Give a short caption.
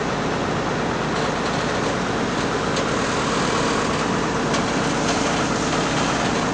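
EIK amphibious excavator's diesel engine running steadily, with a few faint clicks.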